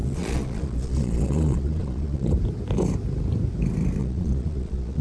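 Silver Bengal cat purring steadily, a low, even rumble heard up close inside an enclosed cat cave.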